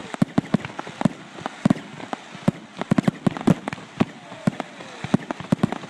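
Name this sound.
fireworks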